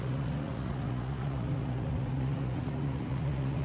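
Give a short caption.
Steady low mechanical hum that holds one pitch throughout, over general city-street noise.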